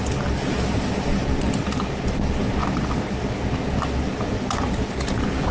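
Scattered small clicks and taps of hand work on a laptop's plastic case while its tiny screws are put back in, about seven in all, the sharpest a little before the end.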